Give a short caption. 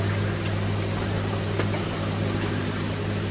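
Steady low mechanical hum.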